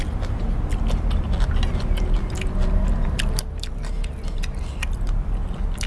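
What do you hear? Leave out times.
Close-miked eating of beef noodle soup: chewing and slurping yellow egg noodles and beef, with many short clicks and small scrapes of spoon and chopsticks, over a steady low rumble.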